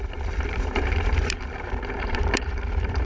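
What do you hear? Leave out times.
Heavy wind rumble on the microphone and the rattle of a single-speed bicycle ridden hard over rough cyclocross ground, with scattered sharp clicks and knocks from bumps.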